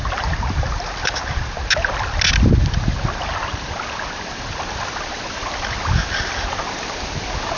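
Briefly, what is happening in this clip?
Outdoor wind blowing on the microphone in uneven low gusts over a steady hiss of small waves lapping on the lake.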